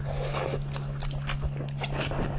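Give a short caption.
Close-up eating sounds of spicy braised goat leg bone: biting and chewing the meat with wet smacking, and sucking and slurping the marrow from the bone end.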